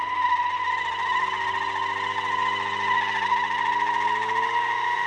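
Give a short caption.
Vehicle tires squealing in one long, steady burnout over a revving engine.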